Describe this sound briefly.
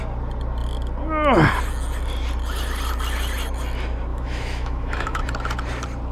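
Steady low drone of the charter boat's motor running.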